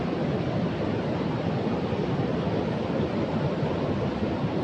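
Steady rush of a river pouring over rocky rapids, a continuous loud roar of white water.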